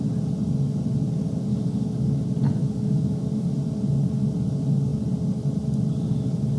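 Steady low mechanical hum with a few held tones in it, unchanging throughout, and one faint click about two seconds in.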